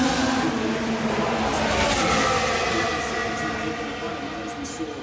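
Formula One car's turbocharged V6 hybrid engine passing close by, loud at first and then fading away over the following seconds, its pitch sliding slightly downward as it goes.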